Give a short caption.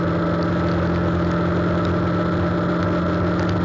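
Car running steadily on the road, heard from inside: a constant engine hum under road noise, its pitch creeping slightly higher over the stretch.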